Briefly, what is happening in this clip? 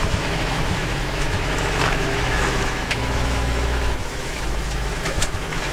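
Mahindra Bolero Pik-Up's 2.5-litre diesel engine running under load as the loaded pickup climbs a steep dirt track in four-wheel drive.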